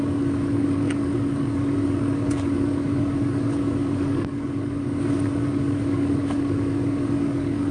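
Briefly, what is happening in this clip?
A steady machine-like hum holding one pitch, with a few faint light clicks scattered through it.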